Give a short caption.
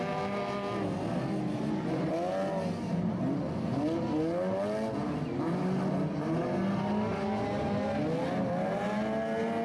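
Several stock-car engines racing together, each revving up and down so that many pitches overlap and rise and fall over one another.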